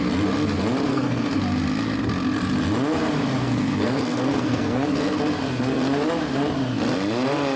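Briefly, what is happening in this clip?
Turbocharged Volkswagen Gol drag racing car engines.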